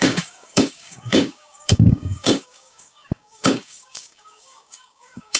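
A long, broad fish-cutting knife chopping through a pangasius on a wooden stump chopping block, cutting it into steaks. The blows are sharp, about two a second at first, with the heaviest ones clustered about one and a half seconds in, then sparser chops toward the end.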